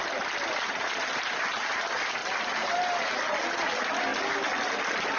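Large football crowd cheering in a stadium: a steady, dense wall of crowd noise with a few voices and whistles rising faintly out of it.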